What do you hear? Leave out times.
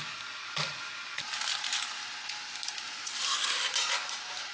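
A cake pan and an air fryer's basket being handled on a countertop: scattered light clicks and knocks.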